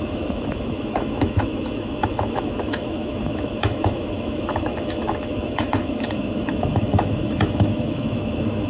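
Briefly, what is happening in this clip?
Push buttons on a Daikin wired air-conditioner remote controller clicking as they are pressed, a string of short irregular clicks, some in quick pairs.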